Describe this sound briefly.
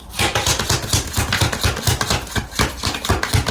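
A deck of tarot cards being shuffled by hand.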